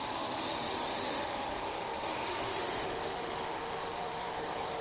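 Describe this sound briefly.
New Holland TV140 tractor on a four-track conversion, its diesel engine running steadily as it pulls a snow drag.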